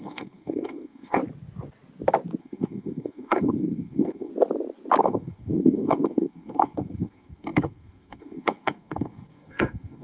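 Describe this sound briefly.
Rocks knocked and set down onto a dry-stacked rock wall: about a dozen sharp stone-on-stone clacks at uneven intervals, with scuffing footsteps on rocky ground between them.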